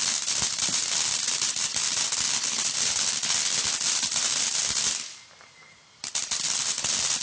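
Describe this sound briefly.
Ground fountain firework spraying sparks: a steady loud hiss packed with rapid crackling pops.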